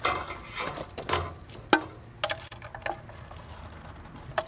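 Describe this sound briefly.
Socket ratchet on a long extension clicking in short runs as the bolts that clamp a pool pump's housing together are tightened one after another.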